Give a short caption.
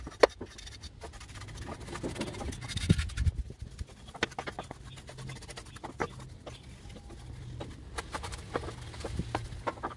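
Stiff-bristled hand brush sweeping sawdust off a mitre saw's metal table and housing: irregular scratchy brushing strokes.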